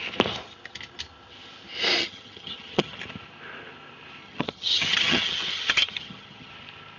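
Massey Ferguson 590 Turbo tractor's diesel engine idling faintly, heard from inside the cab, under sharp clicks, knocks and rustling scrapes of handling in the cab. The loudest moment is a rush of noise lasting about a second, about four and a half seconds in.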